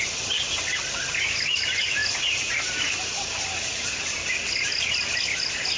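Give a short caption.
Outdoor ambience of birds chirping busily and insects calling.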